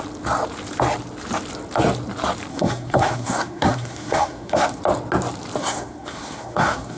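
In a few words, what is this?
wooden spoon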